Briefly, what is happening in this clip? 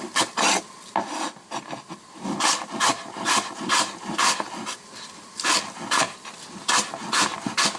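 Cleaver-style knife chopping apple on a wooden cutting board.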